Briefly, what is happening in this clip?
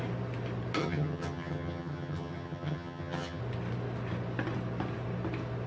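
Metal spatulas scraping and tapping on the steel cold plate of a rolled-ice-cream pan as the ice cream is spread thin: scattered sharp clicks and scrapes, a few louder knocks, over a steady low hum.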